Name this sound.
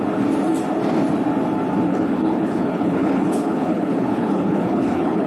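die cutting machine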